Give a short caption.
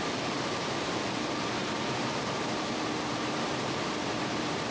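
Steady rushing noise of machinery in an industrial hall, with a faint hum of several steady tones running under it.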